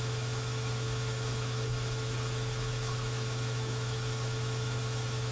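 Steady low electrical hum picked up by a laptop's built-in microphone, with two faint soft taps, one at the start and one about one and a half seconds in.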